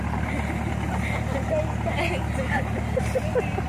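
A small motorboat's engine runs with a steady low hum, with faint voices in the distance.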